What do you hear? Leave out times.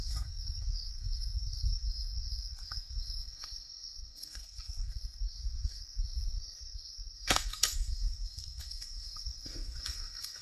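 A chorus of crickets keeps up a steady, fast-pulsing high trill.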